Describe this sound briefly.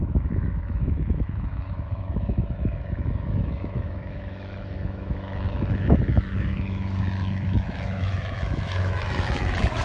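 Light propeller airplane's piston engine running steadily as it flies past low over the runway.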